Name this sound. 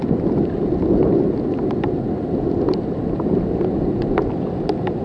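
wind and rain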